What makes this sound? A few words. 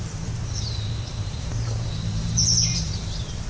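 bird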